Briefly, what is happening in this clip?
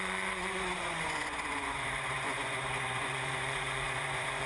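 Onboard sound of a Van Diemen Formula Renault R98 single-seater's engine at racing speed, its pitch climbing and falling through the gears.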